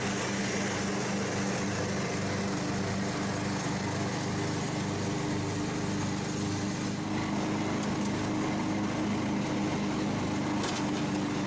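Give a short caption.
Riding lawn mower engine running steadily at mowing speed while cutting grass.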